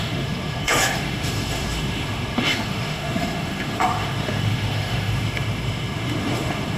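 Thekua frying in hot oil in a metal wok, a steady low sizzle, with a metal utensil clinking against the pan three times. The loudest clink comes about half a second in and rings briefly.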